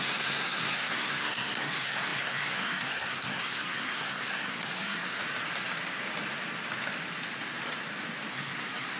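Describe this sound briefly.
Model electric train running on the layout's track.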